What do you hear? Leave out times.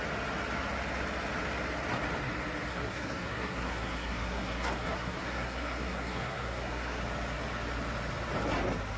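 2003 JCB 3CX backhoe loader's diesel engine running steadily as the front loader arm lifts and the bucket tilts, with several sharp knocks scattered through.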